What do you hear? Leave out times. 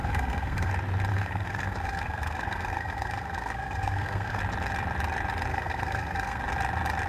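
Roullet-Decamps walking peacock automaton's mechanism running with a steady whirring hum over a low rumble.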